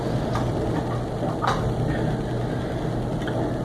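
A few light clicks and taps from handling a stack of art prints while picking one up, over faint room tone; the clearest tap comes about one and a half seconds in.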